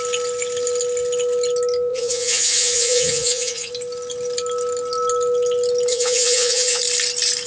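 Frosted crystal singing bowl ringing a steady, pure tone, with a fainter higher overtone in parts. A rain stick is turned over twice, about one and a half seconds in and again about five and a half seconds in, its beads trickling down in a rushing, crackling patter over the bowl's tone.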